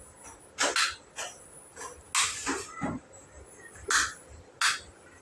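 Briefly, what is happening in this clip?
Plastic rocker wall switches being flipped by hand.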